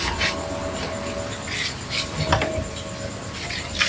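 Scattered scratching and rustling sounds, with a dull knock about two and a half seconds in.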